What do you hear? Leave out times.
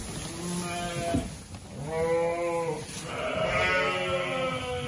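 Sheep bleating in a barn of ewes and young lambs.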